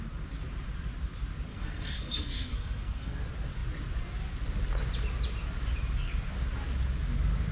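Birds chirping a few times over a steady low outdoor rumble: a cluster of short high calls about two seconds in, and a short rising call with quick chirps about halfway through.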